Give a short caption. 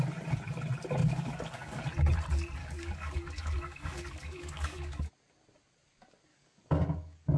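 Water gushing from an open hose pipe, splashing onto concrete and into a plastic bucket.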